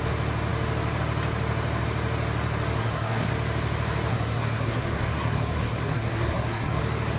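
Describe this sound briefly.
Mobile car shell baler's engine and hydraulic power unit running steadily while its grab crane works.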